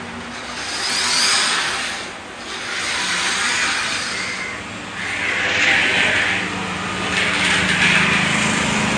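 A child's toy car rolled back and forth along a hard countertop: several swells of rolling, rubbing noise, each a second or two long.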